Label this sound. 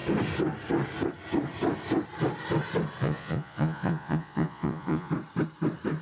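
steam locomotive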